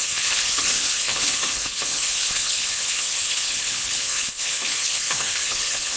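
Chopped onions frying in oil in a nonstick pot, a steady high sizzle, while a spatula stirs and scrapes through them.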